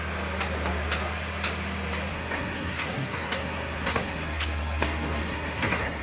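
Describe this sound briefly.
Caterpillar hydraulic excavator's diesel engine running steadily as it demolishes a brick-and-concrete building.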